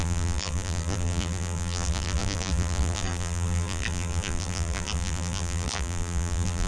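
Irregular light metallic clicks and taps of hand tools and parts against the Midland air compressor being reassembled, with two sharper clicks about half a second in and near the end, over a low steady hum.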